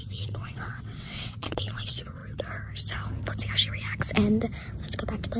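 A child whispering close to the microphone, breathy and hissy with almost no voice.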